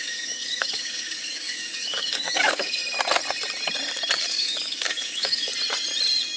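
Short clicks and taps of a circuit board and a plastic IC socket being handled on a bench, over steady high-pitched squeaky chirping of unknown source.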